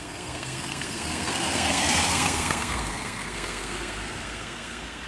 Sound effects > Vehicles
car rain 10
engine, vehicle, rain, car